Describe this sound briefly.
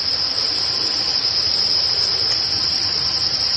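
Steady chorus of singing insects, a continuous high-pitched trill.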